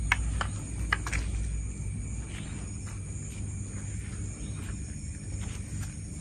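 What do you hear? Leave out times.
Night insects chirring steadily at a high pitch.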